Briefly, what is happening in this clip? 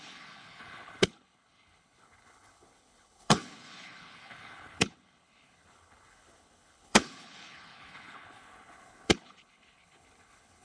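'Migraine' consumer fireworks cake firing single shots one after another. Each shot is a launch bang.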